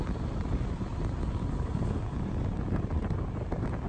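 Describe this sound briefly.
Wind rushing over the microphone held out of a moving passenger train's window, over the steady running noise of the train.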